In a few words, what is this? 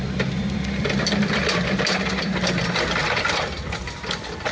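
forklift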